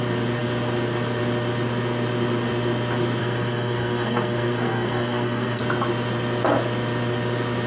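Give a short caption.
Steady electric motor hum made of several fixed low pitches.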